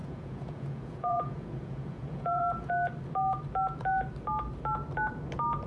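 Polycom SoundStation 2 conference phone keypad touch-tones (DTMF) as the number keys are pressed in order from 1 upward. One short two-note beep comes near one and a half seconds in, then ten more follow quickly, about two or three a second, each pair of notes pitched a step higher as the keys move down the keypad rows.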